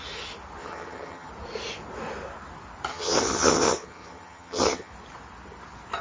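A person slurping ramen noodles: one loud slurp lasting nearly a second about halfway through, then a shorter one a second later.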